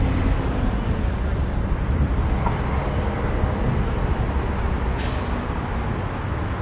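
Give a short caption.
Steady low rumble of outdoor city ambience with road traffic.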